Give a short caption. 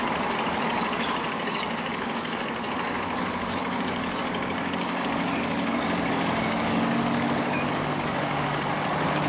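Buses running and pulling past.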